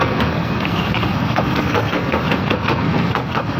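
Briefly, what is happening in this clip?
Seasoning shaken from a steel shaker over fries in a paper cup, with many quick clicks and taps, over a steady low engine rumble.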